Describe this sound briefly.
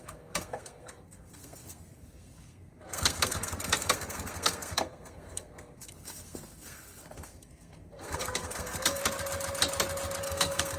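Sewing machine stitching in four short runs with pauses between, the needle going up and down rapidly. It is sewing a strip of Velcro down through fabric, a few stitches at a time with backstitching, to make the Velcro extra secure against being pulled open.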